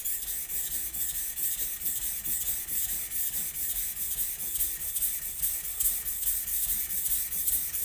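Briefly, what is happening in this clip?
Steel blade of a single-bevel kitchen knife stroked back and forth on a wet, water-soaked whetstone.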